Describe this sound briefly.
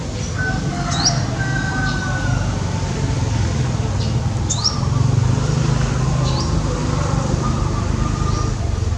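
Birds chirping.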